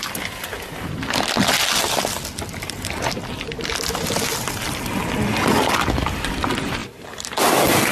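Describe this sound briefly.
A car tyre rolling over small plastic tubes and markers and crushing them: repeated cracking, crunching and breaking, in several short clips that cut off abruptly.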